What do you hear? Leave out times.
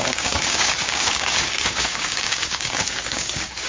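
Shredded newspaper packing rustling and crinkling as a hand rummages through it, a dense run of small crackles.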